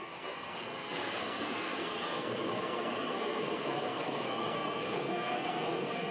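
Tokyu Ikegami Line electric train pulling out of the platform: traction motor whine over wheel and rail noise, growing louder about a second in and then holding steady.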